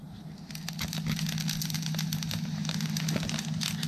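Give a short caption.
Small campfire of dry twigs and sticks crackling in a stone fire ring.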